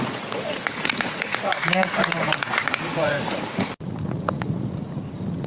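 Scattered hand-clapping from a small golf gallery mixed with a few voices, cut off abruptly about four seconds in, followed by quiet outdoor background.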